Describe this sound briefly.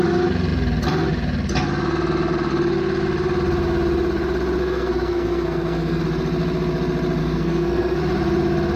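Two-cylinder Perkins diesel engine starting and running away.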